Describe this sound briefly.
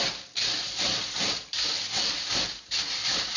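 Freshwater snails (dasulgi) being scrubbed by a gloved hand in a stainless steel bowl.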